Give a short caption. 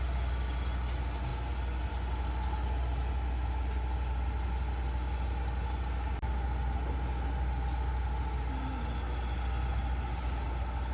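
Kubota DC105X combine harvester's diesel engine running steadily with a low hum as the machine crawls along on its tracks.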